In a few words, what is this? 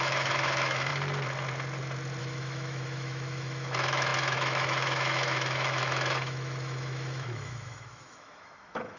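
car transmission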